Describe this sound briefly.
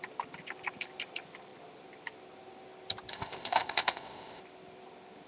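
Computer keyboard typing.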